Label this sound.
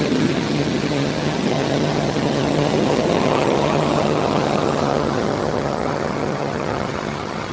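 ocean waves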